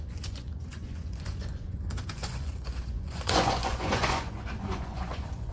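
Paper being handled close by, crinkling and rustling in short crackles, with a louder stretch of rustling for about a second midway.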